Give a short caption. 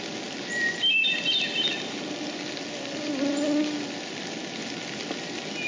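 Hermit thrush singing.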